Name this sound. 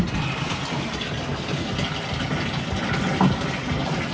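cordless drill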